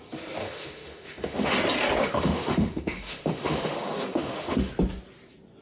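Rustling and handling of packaging in a shipping box as it is rummaged through, with several sharp knocks, starting about a second in and stopping shortly before the end.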